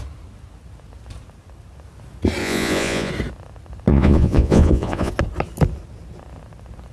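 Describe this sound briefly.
Handling sounds on a tabletop: scattered knocks and clicks of wooden blocks and tools being set down.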